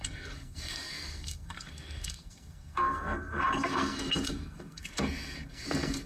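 Metal clinks, knocks and scraping as a tapered carrier bearing and a pressing tool are handled and set square on a differential spool at a shop press. The busiest part, with a ringing metallic tone, comes a little past halfway, followed by a couple of sharp knocks.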